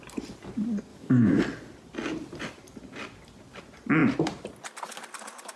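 A person chewing a mouthful of bread and butter pickle with the mouth closed: soft crunching, with a couple of short hums in between. Light clicking near the end.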